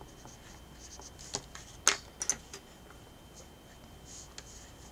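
Sculpting tools scraping and rubbing lightly on soft polymer clay in faint scratchy strokes, with a few sharp clicks about two seconds in as a wooden tool is swapped for a metal needle tool.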